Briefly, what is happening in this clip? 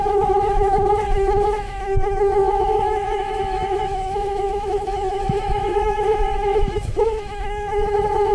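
Mosquito in flight, its wingbeat making a steady whine with a slightly wavering pitch.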